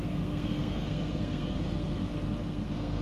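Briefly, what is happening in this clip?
JCB 3DX backhoe loader's diesel engine running under load as it digs and dumps soil, with a steady whine that comes and goes.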